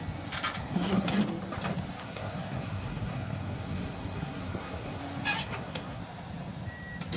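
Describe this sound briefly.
Komatsu PC450 hydraulic excavator running under load while its rock wheel cutter grinds into stony ground.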